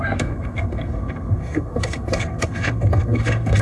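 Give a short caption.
Hand work on a taillight fastening in a car's trunk.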